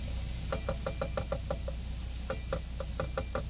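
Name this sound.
meat chopper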